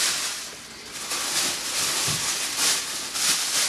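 Plastic garbage-bag wrapping rustling and crinkling in repeated surges as an item is pulled out and unwrapped.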